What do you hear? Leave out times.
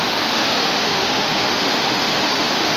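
Steady rush of a fast, swollen river pouring over and around boulders, the water rising in spate.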